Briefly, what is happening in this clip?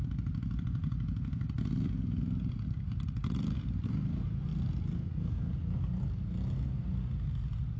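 ATV engine running at close range, its pitch holding fairly steady, with some clatter.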